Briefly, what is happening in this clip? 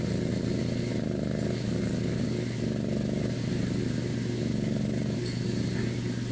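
Domestic cat purring steadily close to the microphone.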